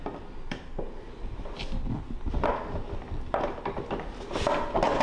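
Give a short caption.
Metal knocks and clanks as a mini bike's front wheel, spacers and axle are fitted between the forks.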